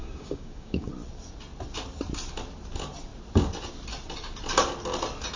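A baby bouncing in a Jolly Jumper doorway jumper: faint clicks and clinks from the harness's metal clips, and soft taps of footed feet on a tile floor, with one louder thump about three and a half seconds in.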